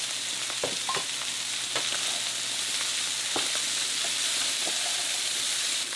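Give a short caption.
Yangzhou fried rice sizzling steadily in a nonstick wok while a wooden spatula stirs and turns it, with scattered short scrapes and taps of the spatula against the pan.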